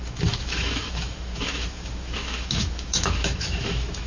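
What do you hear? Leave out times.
Spoons clicking and scraping against cereal bowls while sweetened corn-puff cereal is eaten, with crunching: a run of irregular light clicks.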